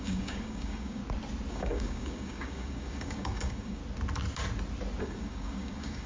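Typing on a Dell laptop keyboard: irregular, scattered key clicks, the loudest one a little past four seconds in.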